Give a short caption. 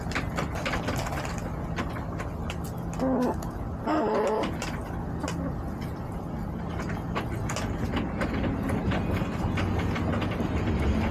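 Backyard hens: scattered light ticks and taps.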